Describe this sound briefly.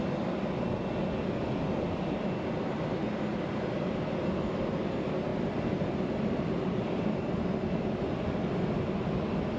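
Steady airport apron noise: the even rumble of airliner jet engines idling and taxiing, with a faint steady high whine.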